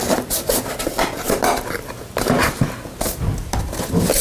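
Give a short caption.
Clear plastic shrink wrap crinkling and tearing as it is pulled off a cardboard product box, with cardboard rubbing and tapping as the box is handled and opened.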